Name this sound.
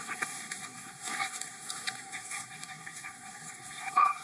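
dog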